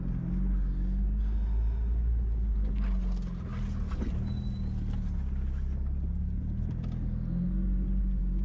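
A Jeep Wrangler TJ's engine running steadily as the Jeep drives along a rough forest dirt track, heard from inside the cabin. A few sharp knocks and rattles come over bumps around three and a half seconds in.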